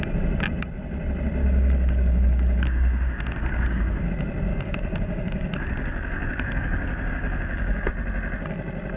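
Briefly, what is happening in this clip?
Yamaha YZF-R3's parallel-twin engine running as the motorcycle rides at town speed, heard through a handlebar-mounted camera with wind noise and sharp clicks.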